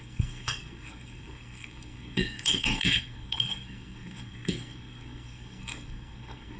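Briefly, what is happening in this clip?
Cutlery clinking and scraping against ceramic plates while a fajita is served.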